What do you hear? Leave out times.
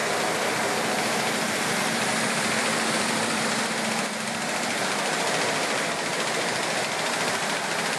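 Bobst Media folder-gluer running at production speed, about 50,000 pocket folders an hour: a steady, dense mechanical whir and clatter of belts and carriers with a constant hum underneath.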